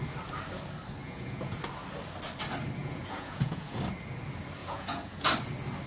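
Grated daikon radish being pressed and packed by hand in a stainless-steel mesh strainer: a few short, irregular squishing and rustling sounds, the loudest about five and a half seconds in.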